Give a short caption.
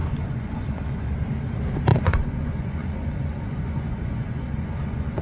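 Steady low rumble of a fire truck's engine idling, without a siren, cut by a few sharp knocks.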